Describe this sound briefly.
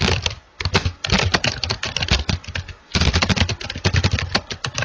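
Computer keyboard typing.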